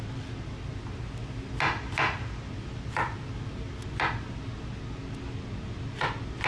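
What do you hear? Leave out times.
Chef's knife chopping on a wooden cutting board: scattered groups of quick cuts.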